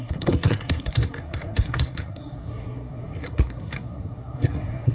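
Typing on a computer keyboard: irregular quick key clicks, with a few louder strokes about half a second in and past three and a half seconds.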